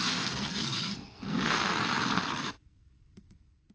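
Two loud, harsh bursts of rushing noise, each just over a second long, with a short gap between them. The sound cuts off suddenly a little under three seconds in, and a few faint clicks follow.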